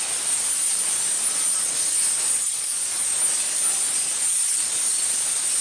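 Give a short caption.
Angle grinder running with an abrasive deburring pad against steel, cleaning burrs off the cut edges of a propane tank.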